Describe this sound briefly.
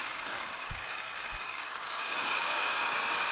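Precision Matthews 1127 metal lathe running with the tool taking a turning cut along a spinning metal bar: a steady machining hiss with a high whine.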